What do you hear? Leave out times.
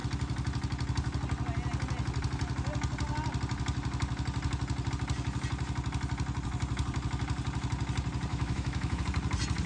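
Pressure washer running with a steady hum from its motor-driven pump, with the hiss of the water jet spraying onto a motorcycle.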